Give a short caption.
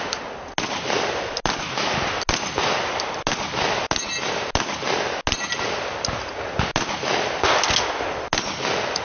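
Rapid gunfire from a long gun at a 3-Gun stage.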